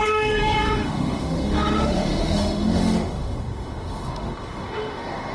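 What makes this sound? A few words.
car horn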